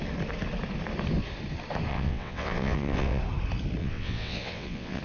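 Mountain bike descending a forest singletrack: tyres rolling over dirt and dry leaves, with knocks and rattles from the bike over bumps and wind on the microphone. It gets loudest about two and a half seconds in.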